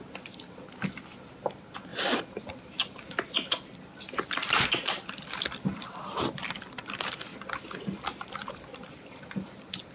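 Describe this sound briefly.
A person eating a mouthful of soft chicken fettuccine close to the microphone: wet chewing and mouth sounds, with scattered sharp clicks now and then.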